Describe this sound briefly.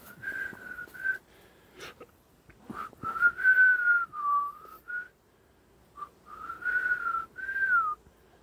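A person whistling a tune, in several phrases broken by short pauses, over scattered light clicks and knocks.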